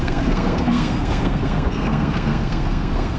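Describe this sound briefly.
Tornado wind heard from inside the house.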